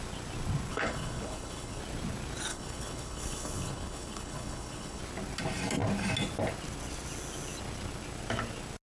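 Small clicks and clatters of plastic shotshell hulls and a metal reloading press being handled while making shotgun cartridges: a sharp click about half a second in, then a cluster of knocks and clacks around five and a half seconds in. The sound cuts off suddenly near the end.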